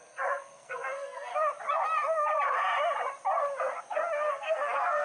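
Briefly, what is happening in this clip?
A pack of about thirteen rabbit hounds in full cry on a rabbit's trail, many voices baying and barking over each other.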